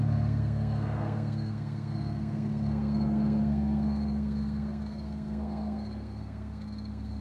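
Cessna 182 Skylane's single piston engine and propeller droning steadily as the plane flies away, fading slowly.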